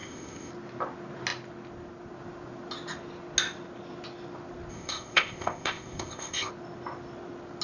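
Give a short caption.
Steel spoon stirring a wet mix of chopped mutton and beaten egg in a small bowl.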